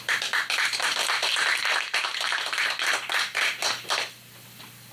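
A small audience applauding, quick uneven hand claps that stop about four seconds in.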